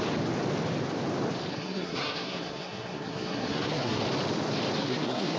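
Film soundtrack of a dam bursting: a loud, steady rush of floodwater pouring over and through the dam, easing slightly midway and building again.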